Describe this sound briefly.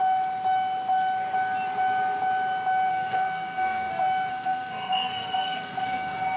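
Railway level-crossing warning bell ringing: a rapid repeating ding on one steady pitch that keeps going while the barriers are down.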